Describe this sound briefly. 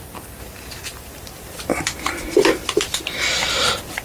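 Light metal clicks and taps from a screwdriver working on the metal desoldering handpiece while a screw is fitted.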